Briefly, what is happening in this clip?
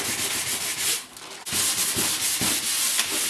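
400-grit sandpaper on a hand sanding block rubbed over a bare wood veneer tabletop.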